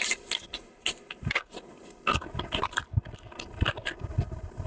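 Cable packaging pouch crinkling and rustling as it is unfolded and opened by hand: irregular crackles with a few sharper clicks, the sharpest about two and a half seconds in.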